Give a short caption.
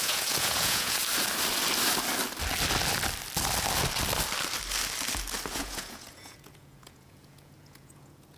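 Packaging being unwrapped.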